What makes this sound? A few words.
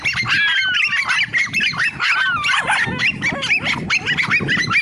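dog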